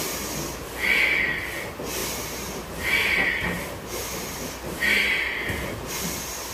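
A woman breathing forcefully through her nose in a fast, steady rhythm, inhaling and exhaling about once a second each as she rocks her torso forward and back in a seated spinal flex. The breaths alternate between a louder rush and a thinner hiss.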